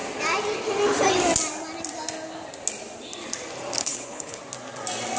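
Background chatter of museum visitors, children's voices among them, with a few small clicks and knocks.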